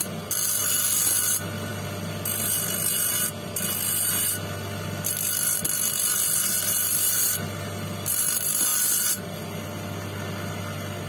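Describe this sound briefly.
A motor-driven lapidary wheel runs with a low hum while a quartz stone on a dop stick is pressed to it again and again, each touch giving a short gritty hiss.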